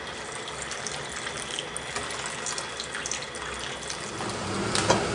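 Liquid trickling from a glass carafe into an enamel pot of simmering beef hooves, with small splashes, getting louder near the end. A sharp tap about four and a half seconds in.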